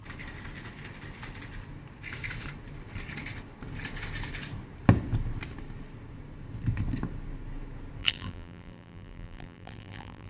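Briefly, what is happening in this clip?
Handling sounds of takeaway food packing: tongs and fried chicken wings scraping and knocking in a cardboard takeaway box, and the box being folded shut, heard as scattered rustles, scrapes and a few sharp clicks.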